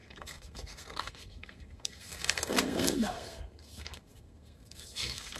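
Soft rustling of thin Tomoe River paper pages and small clicks as a Hobonichi Weeks planner's monthly spreads are turned by hand. A short low pitched sound comes about three seconds in.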